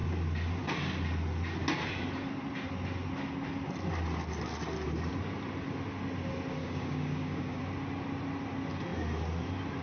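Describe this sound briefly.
Komatsu PC200-8 excavator's six-cylinder turbo diesel engine running steadily.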